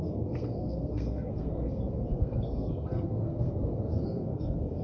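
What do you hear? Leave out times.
Rural outdoor ambience: a steady low rush of background noise with many short, high bird chirps scattered throughout.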